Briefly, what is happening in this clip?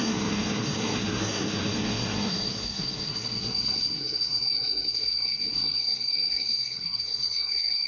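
PKP Intercity passenger train hauled by an EU160 electric locomotive pulling into the platform.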